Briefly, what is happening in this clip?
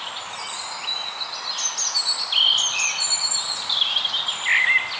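Several songbirds singing, a string of short chirps and phrases.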